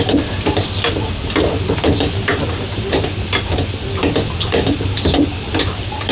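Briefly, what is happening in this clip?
A utensil stirring and beating a mixture in a glass bowl, clinking against the glass.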